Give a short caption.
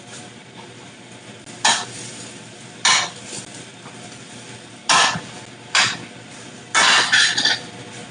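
Kitchen utensil, likely tongs, knocking and scraping against a sauté pan as chicken and bok choy are tossed: about six separate short clatters.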